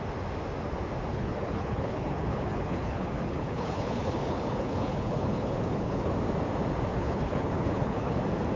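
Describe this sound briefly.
Sea surf washing onto a sandy beach, a continuous rush of breaking waves.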